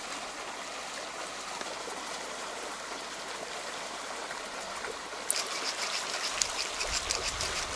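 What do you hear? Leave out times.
Stream running over rocks, a steady rush of water.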